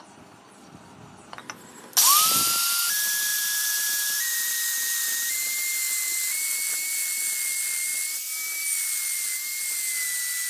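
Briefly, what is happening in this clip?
Power tool with a thin cut-off disc cutting into a two-stroke motorcycle cylinder to open an extra intake port.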